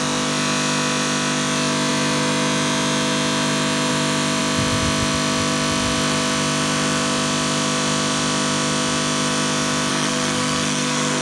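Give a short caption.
Steady electrical hum made of many fixed tones over a hiss.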